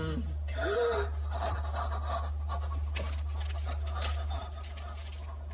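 Scratchy rustling and crinkling of a chocolate bar's wrapper being handled, over a steady low hum. A short vocal exclamation comes about a second in.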